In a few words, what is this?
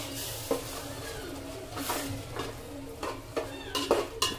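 stirring pot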